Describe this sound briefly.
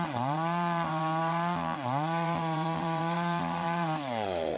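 Falcon petrol chainsaw at full throttle cutting into a tree trunk.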